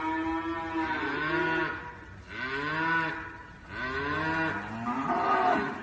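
Calves mooing, a run of drawn-out calls one after another, each rising and falling in pitch.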